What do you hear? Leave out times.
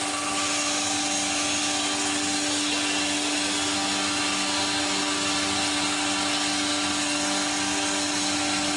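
Twin horizontal circular saw blades of a KP58 sawmill, driven by electric motors, running through a log: a loud, steady whine with several tones and a strong hiss.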